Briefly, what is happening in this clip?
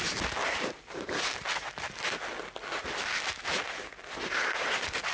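Water running from the drain valve of a central-heating magnetic dirt filter into a small cup, an irregular scratchy hiss mixed with the rustle of hands and the phone being handled.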